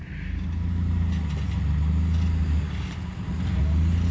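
Jeep Wrangler engine running with a steady low rumble as it crawls over rock, getting louder about a second in, with a few faint knocks.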